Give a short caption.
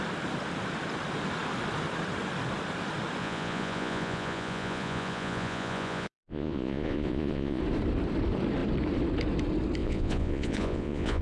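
Fast-flowing floodwater rushing through woodland, a steady, even hiss.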